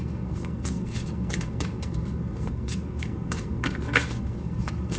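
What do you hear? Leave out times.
Deck of cards being shuffled overhand by hand: a steady run of quick, irregular card flicks and slaps.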